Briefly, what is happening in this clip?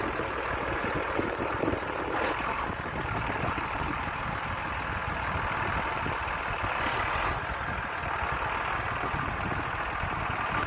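Heavy diesel farm machinery running steadily, with a few brief knocks.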